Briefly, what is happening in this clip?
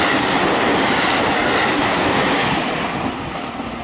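Tokaido Line electric commuter train passing a level crossing at speed.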